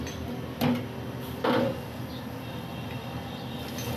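Two metal clanks of stainless steel cookware about a second apart, the second ringing briefly, as a pot lid is lifted off the syrup pan and set down on the gas stove. A steady low hum runs underneath.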